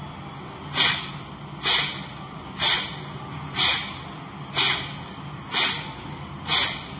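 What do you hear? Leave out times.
Kapalbhati breathing.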